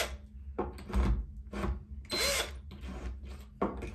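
Cordless drill with a 3/16-inch masonry bit drilling into ceramic wall tile in several short bursts, the trigger pulsed on and off.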